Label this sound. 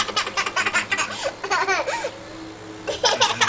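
child laughing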